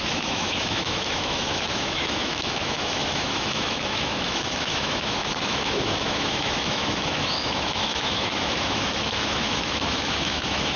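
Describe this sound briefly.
Steady rain falling on woodland foliage.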